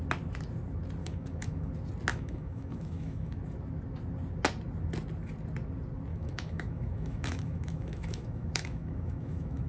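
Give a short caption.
Hands crumbling and rubbing broken pieces and powder of dyed, dried gym chalk: faint crunching and scratching with a handful of sharp snaps as pieces break.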